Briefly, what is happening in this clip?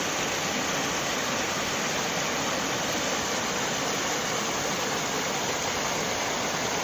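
Floodwater rushing in a muddy torrent.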